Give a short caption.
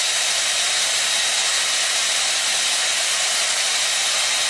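A handheld hair dryer blowing steadily.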